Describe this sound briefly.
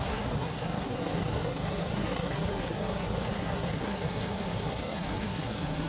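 Go-kart engine running continuously, its pitch rising and falling a little as the kart speeds up and slows.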